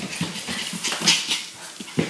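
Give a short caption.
Running footsteps on a hardwood floor: a person's irregular thuds mixed with the quicker, lighter steps of a Coton de Tulear puppy's paws.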